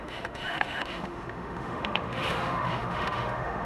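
Handling noise from a handheld camera being carried while walking, with faint clicks of footsteps over a low steady outdoor hum that grows slightly louder in the second half.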